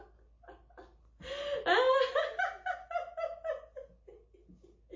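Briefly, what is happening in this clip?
A woman laughing in quick 'ha-ha-ha' pulses: deliberate laughter-yoga laughing. It comes in bouts that open with a sharp breath in and trail off.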